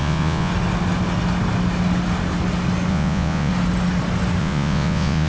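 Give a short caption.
Truck-mounted crane's engine running steadily, a low drone with a constant hum.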